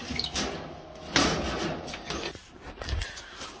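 Knocks, a scrape and a click from hands working the front-load washer's drain filter cap over a plastic catch pan.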